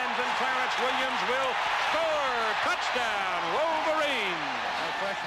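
A man's voice speaking excitedly, with wide swoops of pitch, over the steady noise of a stadium crowd, as heard on a television football broadcast.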